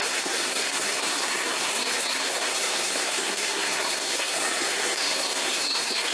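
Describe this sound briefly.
A small waterfall trickling and splashing steadily into a pool.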